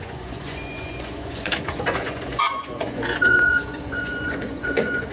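Electric reach-truck forklift's warning beeper sounding a loud, evenly repeated high beep, four beeps starting about halfway through, over a steady electric hum.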